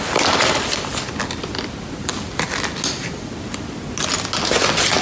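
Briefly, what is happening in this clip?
Rustling and crinkling of a fabric roll-up pencil case being handled.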